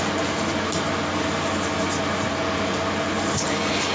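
Steady background hum of room tone, with two faint ticks: one about a second in and one near the end.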